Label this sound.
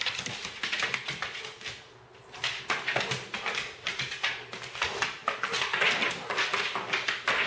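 dog claws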